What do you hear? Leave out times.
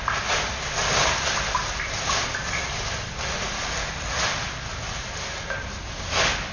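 Thin plastic bag rustling and crinkling in irregular bursts as it is handled and raw chicken pieces are emptied from it.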